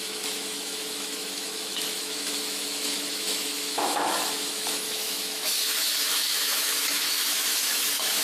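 Onion, garlic and sauces frying in a hot wok, the sizzle turning much louder about five and a half seconds in as a metal skimmer stirs the mix, with a few clicks of the skimmer against the wok near the end. A steady hum runs underneath.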